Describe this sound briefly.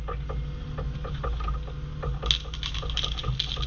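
Bobcat E35i compact excavator's diesel engine running steadily while it digs, with frequent clanks, knocks and scrapes of the bucket and arm working.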